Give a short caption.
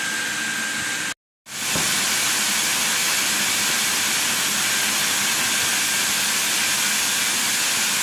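Sawmill machinery running steadily.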